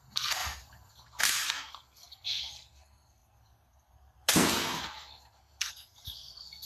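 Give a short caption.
Toy gun firing: a series of sharp shot sounds at irregular intervals, about seven in all.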